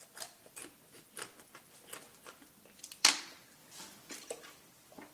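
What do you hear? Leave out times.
Raw garlic being chewed: a run of soft, crunchy chewing and mouth noises.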